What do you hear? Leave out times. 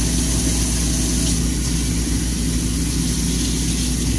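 Water running steadily from a sink faucet while hands are washed under it, over a steady low hum.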